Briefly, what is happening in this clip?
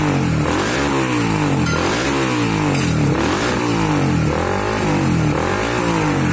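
Suzuki GSX 150's single-cylinder engine running steadily.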